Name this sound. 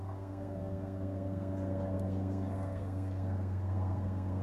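traffic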